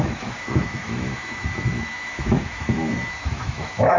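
Dog growling and grumbling at its chew bone in a run of short, rough, low sounds, with one louder bark about four seconds in.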